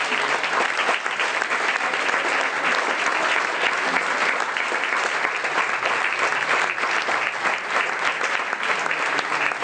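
Loud, steady applause from an audience clapping together.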